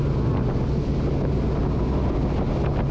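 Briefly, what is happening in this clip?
92-foot Viking sportfishing yacht running underway: a steady low engine drone under the rush of the wake, with wind buffeting the microphone.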